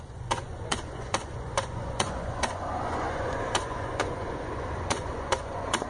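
Sharp ticks repeating evenly about twice a second, over a low steady rumble.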